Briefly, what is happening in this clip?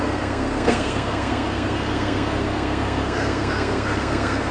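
Bosch IDS 2.1 5-ton inverter heat pump's outdoor unit running in cooling, its variable-speed compressor and condenser fan giving a steady low hum with a pulsing low end that the owner finds annoying at low compressor speeds.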